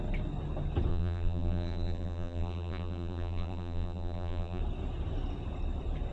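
Towboat's twin outboard engines running with a steady low rumble.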